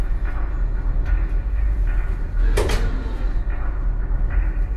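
A steady low rumble with a single sharp knock of a door being handled about three seconds in.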